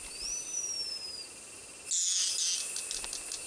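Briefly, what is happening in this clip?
Red-capped manakins displaying.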